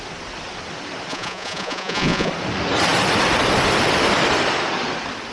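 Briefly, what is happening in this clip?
Sea surf washing onto a beach.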